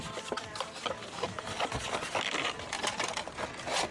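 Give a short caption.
Cardboard box being opened by hand, its flaps rubbing and scraping.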